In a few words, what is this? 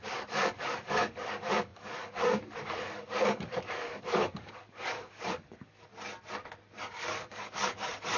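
handsaw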